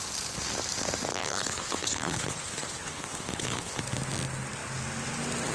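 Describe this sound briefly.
Bone-in rib steak sizzling on a grate over charcoal, a steady hiss with scattered pops and crackles of spitting fat.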